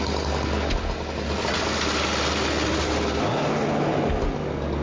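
An engine running steadily at a low pitch, with scattered knocks and clicks; the hum drops out briefly a little past halfway.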